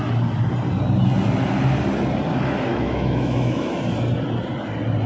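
Road traffic on a city street: car engines running in a steady rush of noise.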